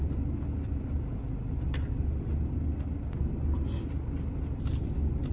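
Steady low rumble of an idling diesel truck engine, heard inside the cab. A few faint clicks of chopsticks against a plastic salad tub come about two, four and five seconds in.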